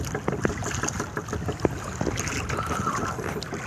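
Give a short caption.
Wind buffeting the microphone and sea water slapping around the hull of a small outrigger boat, with scattered small clicks and knocks.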